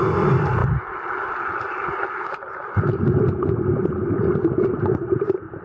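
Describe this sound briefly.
Underwater sound picked up by a submerged camera.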